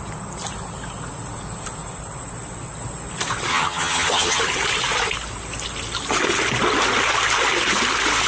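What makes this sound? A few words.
water splashing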